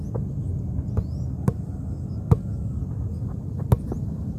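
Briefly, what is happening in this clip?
A leather football struck again and again as two players keep it up between them with headers and touches.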